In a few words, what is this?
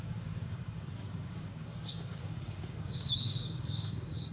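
animal calls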